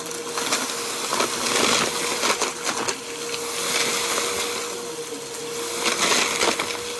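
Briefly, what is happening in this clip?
Bissell upright vacuum cleaner running on carpet with its brushroll turning, small debris crackling and rattling as it is sucked up. Its steady motor whine rises and falls as it is pushed back and forth.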